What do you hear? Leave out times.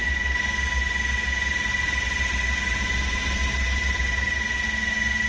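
Helicopter heard from inside the cabin in flight: a heavy, steady rotor and turbine drone with a steady high whine.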